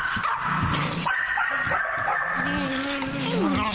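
A dog whining in a long, high, steady tone, broken by a couple of sharp yips, with a lower whine that slides downward near the end.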